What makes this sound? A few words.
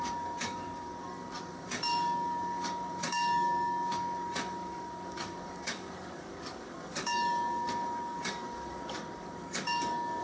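crossing bell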